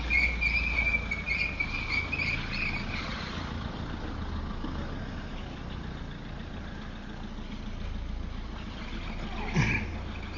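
An insect chirring in a high, pulsing, steady band, fading out about two and a half seconds in and coming back at the very end, over a low steady rumble outdoors. A short falling swoosh sounds just before the end.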